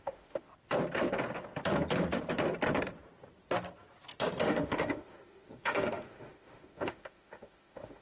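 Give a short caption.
Bamboo poles being handled.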